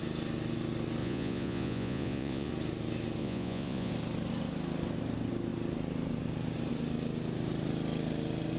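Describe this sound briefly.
Bolens by MTD riding lawn tractor's 13.5 hp Briggs & Stratton engine running steadily while the tractor is driven.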